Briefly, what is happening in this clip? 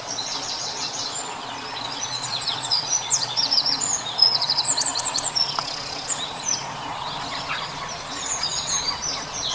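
Great spotted woodpecker drumming on a tree.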